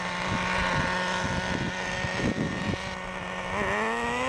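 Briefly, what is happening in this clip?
Small two-stroke glow-fuel (nitro) engine of a Redcat Racing RC buggy running at high revs with a buzzing tone.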